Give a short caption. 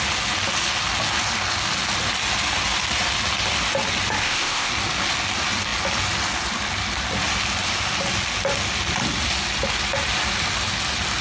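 Mixed vegetables (cauliflower, broccoli, green beans and onion) sizzling in a hot non-stick pan as they are stirred and tossed with a wooden spatula, a steady frying hiss with a few sharp knocks of the spatula against the pan.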